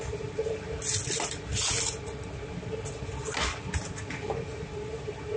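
Two brief rustles about half a second apart, then a single sharp click, over a steady background hum.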